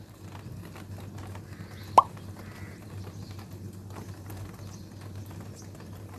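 Raindrops dripping and tapping in scattered light ticks, with one sharp loud plop about one and a half seconds in, over a steady low rumble. A bird gives a short rising chirp near the end.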